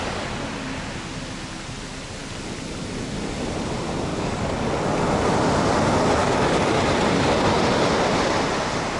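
Mediterranean surf breaking on a sandy beach. The wash swells to a peak about six and a half seconds in, then draws back.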